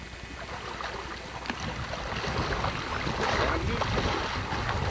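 Water sloshing and splashing around people standing waist-deep in a lake, growing louder about two seconds in.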